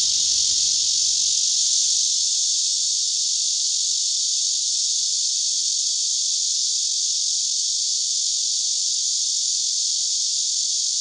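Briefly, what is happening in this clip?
Male cicada singing.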